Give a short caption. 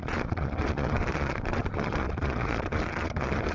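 Wind buffeting and handling noise on a moving camera's microphone: a steady, dense rumble with frequent crackles.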